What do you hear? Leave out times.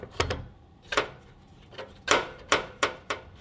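Hands handling a flux-core welding-wire spool and the welder's plastic spool holder and wire-feed parts: scattered clicks, knocks and light rubbing.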